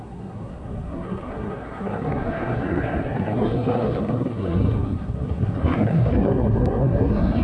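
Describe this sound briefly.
Iceboat's steel runners running over lake ice, getting louder as the boat sails up and passes close, with wind noise on the microphone.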